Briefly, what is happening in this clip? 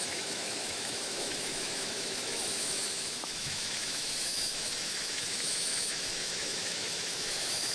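Insects chirring outdoors: a fast, very high, continuous pulsing.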